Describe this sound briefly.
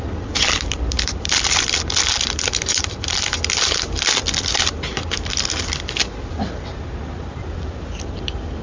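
A metal pen camera being twisted apart by hand.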